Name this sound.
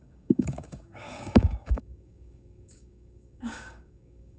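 clicks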